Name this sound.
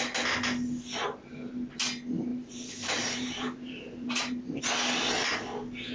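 breathing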